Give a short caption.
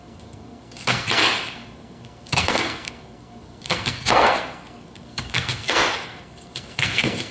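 Kitchen knife slicing a whole raw onion into rounds on a plastic cutting board.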